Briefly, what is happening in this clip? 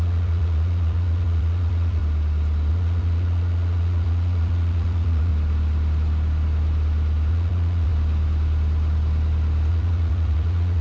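Cessna 152's four-cylinder Lycoming O-235 engine and propeller running at a constant speed: a loud, unchanging drone with a strong low hum.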